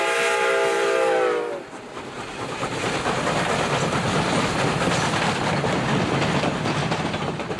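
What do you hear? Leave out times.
White Pass & Yukon Route steam locomotive No. 73, a 2-8-2 Mikado, working past with its train: steady exhaust and running noise that grows louder.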